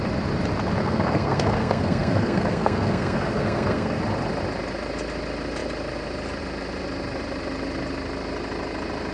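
A car engine running steadily at low revs, heard from a distance.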